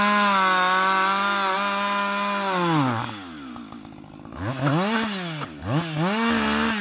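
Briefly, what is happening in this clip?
Husqvarna 560 XP two-stroke chainsaw cutting at full throttle.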